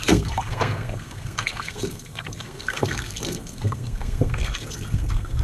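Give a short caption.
Paddle strokes and water splashing and lapping along the hull of a one-person outrigger canoe under way, over a steady low rumble.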